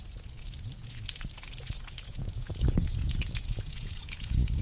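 Water pouring and dripping out of a plastic bottle fish trap onto wet mud, a trickling stream with many small splashes. A couple of dull thumps about three seconds in and near the end.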